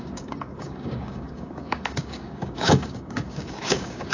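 Cardboard packaging box of an RGB fan kit being pried open by hand: faint scraping and rustling of the lid and inner flap with a few sharp taps, the loudest about three seconds in.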